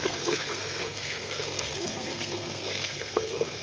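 Tap water running steadily onto a sock held in a sink, trickling and splashing.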